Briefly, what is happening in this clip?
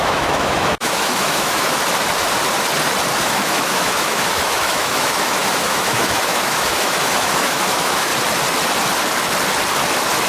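Steady rushing of a shallow, rocky stream flowing over stones.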